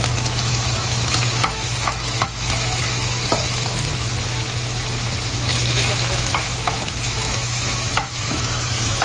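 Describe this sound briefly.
Beef strips sizzling as they fry in olive oil in a nonstick pan, a steady hiss broken by scattered sharp pops and clicks, over a steady low hum.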